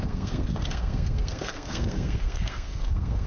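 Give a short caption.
Strong wind buffeting the camera microphone in a loud, gusting low rumble, over small waves washing on a rocky shoreline.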